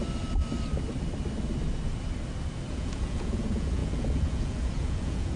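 Steady hiss of room noise on a microphone, with a single low thump about half a second in.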